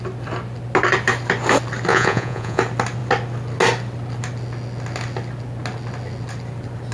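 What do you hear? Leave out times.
Irregular small clicks, taps and scrapes as a screw is worked out of the plastic display base holding a diecast car, a stiff job with the screw only just loosening.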